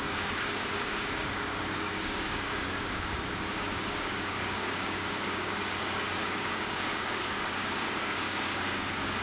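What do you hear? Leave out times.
Allis-Chalmers D-21 Series II's six-cylinder diesel engine running steadily under heavy load as the tractor drags a weight-transfer sled.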